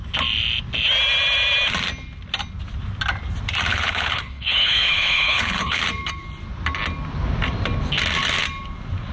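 Cordless impact wrench run in several short bursts, each a high whine with a fast rattle, driving in the bolts that hold the new front brake rotor on the hub.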